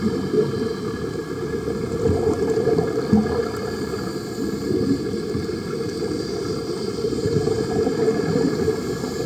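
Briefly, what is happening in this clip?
Muffled underwater noise through an action camera's waterproof housing: a dense, steady low rumble with bubbling from the air-fed diving helmets, plus a faint steady hum.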